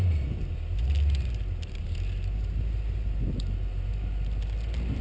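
Off-road competition truck's engine running with a heavy low rumble as it crawls up a rock hill, swelling in a brief rev about a second in. A few faint clicks near the middle.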